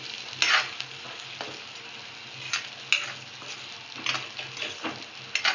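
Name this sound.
frying pan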